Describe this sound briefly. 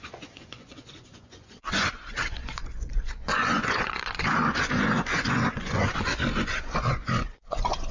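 A dog making loud, repeated vocal sounds.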